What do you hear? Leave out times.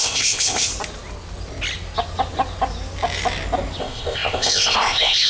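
Chickens clucking among wild birds calling and chirping.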